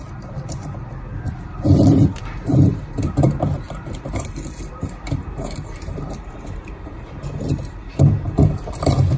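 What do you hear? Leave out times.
Hand-tool work at a workbench: scattered knocks and rubbing.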